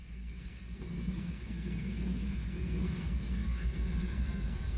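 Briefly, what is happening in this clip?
BNSF freight train passing.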